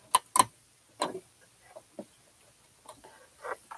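A few separate clicks and short mechanical knocks at uneven intervals from a sewing machine and the fabric being handled at it, with no steady motor run.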